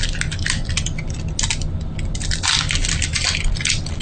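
Foil trading-card pack wrapper crinkling and tearing as it is opened by hand: a quick run of sharp crackles, loudest about two and a half to three seconds in.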